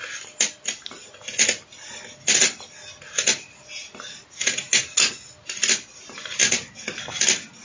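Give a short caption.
Scissors snipping through several folded layers of net and cloth.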